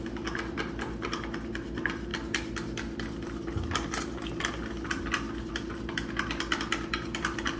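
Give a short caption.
Rapid, irregular light clicks and ticks throughout.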